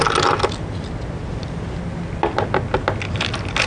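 Small clicks and light taps of a screwdriver and tiny screws being worked out of a laptop's plastic bottom panel: a cluster of clicks at the start, a pause, then more scattered clicks about two and a half seconds in and again near the end.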